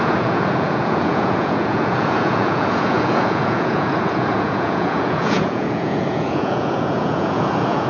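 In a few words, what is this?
ocean waves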